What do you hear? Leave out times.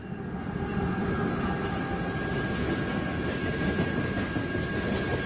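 A GE Evolution-series locomotive's horn sounds the crossing pattern as a BNSF grain train approaches.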